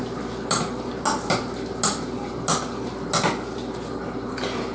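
A spoon clinking and scraping against a metal mixing bowl while stirring chopped salsa, about seven sharp clinks in the first three and a half seconds, then fewer near the end.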